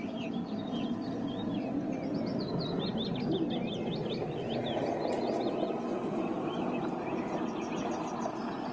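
Small songbirds chirping and singing in many quick, high notes throughout, over a steady background noise.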